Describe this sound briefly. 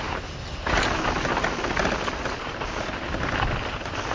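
Wind rumbling and buffeting over an action camera's microphone as a mountain bike is ridden down a trail, mixed with rolling tyre and bike noise; loud and unsteady, with a few brief lulls.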